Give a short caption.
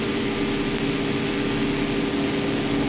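Yak-52's nine-cylinder M-14P radial engine droning steadily in formation cruise, heard muffled inside the closed cockpit, with two faint ticks.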